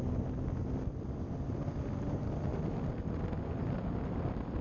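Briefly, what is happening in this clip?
Kit car driving on the road: heavy wind buffeting on an exposed microphone over a low rumble of engine and tyre noise.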